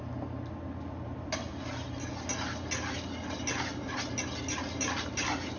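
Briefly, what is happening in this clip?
Wire whisk beating butter into a beurre rouge in a stainless steel pan.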